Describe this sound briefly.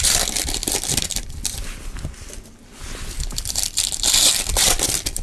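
Foil trading-card pack wrapper crinkling and tearing as cards are handled, in several short rustling bursts.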